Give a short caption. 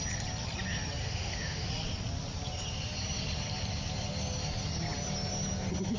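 Outdoor swamp ambience: a steady high insect drone with scattered bird chirps over a low rumble of wind on the microphone.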